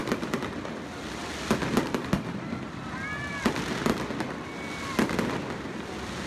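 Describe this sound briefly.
Fireworks display going off without a break: a rapid run of sharp bangs and dense crackling from bursting aerial shells and spark fountains.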